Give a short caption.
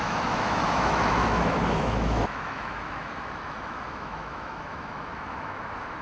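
Outdoor road-traffic noise.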